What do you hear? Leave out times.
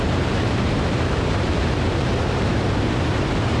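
Steady rush of wind over a camera mounted outside a Grumman Tiger single-engine light plane in flight, with the low drone of its engine and propeller underneath.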